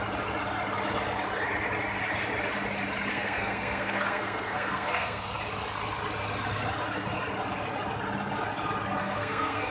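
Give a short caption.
Heavy excavator diesel engines running steadily at working speed, a constant low hum.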